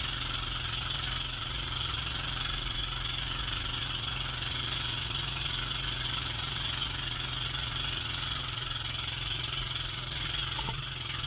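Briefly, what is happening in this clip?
Engine of a motorized outrigger boat (bangka) running steadily underway, with water rushing past the hull and outrigger.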